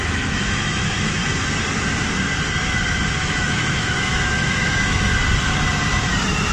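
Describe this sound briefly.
Diesel engine of a 5-ton rough-terrain forklift, a Cummins QSF3.8 four-cylinder, running steadily as the forklift drives.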